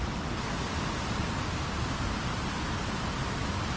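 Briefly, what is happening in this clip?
Water pouring over a low-head dam spillway and churning in the tailwater below: a steady, even rush with no break.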